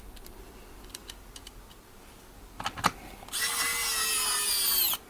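Kaiweets ES20 cordless electric screwdriver whirring for about a second and a half as it drives a small screw back into a device's case, its pitch sagging slightly under load before it stops. A few light clicks of the bit meeting the screw come just before the run, and another just after.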